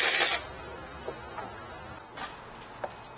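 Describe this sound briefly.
Power tool spinning bolts: a few short trigger blips.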